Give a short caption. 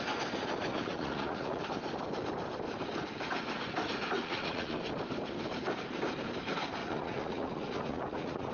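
Heritage railway coach running along the line, its steel wheels clattering over the rails in a steady rush of noise, heard from an open carriage window.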